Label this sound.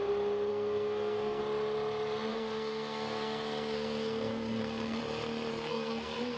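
diesel truck engine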